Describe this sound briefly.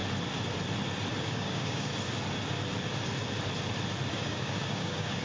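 Glassworks gas furnaces and ventilation fans running: a steady, even rushing noise with a faint hum, unchanging throughout.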